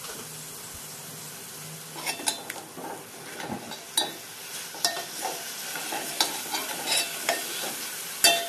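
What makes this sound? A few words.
frying food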